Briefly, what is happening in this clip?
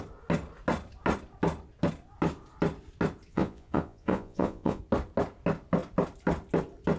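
Long thin wooden rolling pin knocking on a wooden dough board as saj bread dough is rolled out thin.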